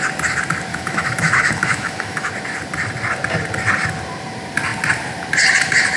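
Stylus scratching and tapping across a writing tablet in short strokes as handwriting is written, with a louder stretch of strokes near the end.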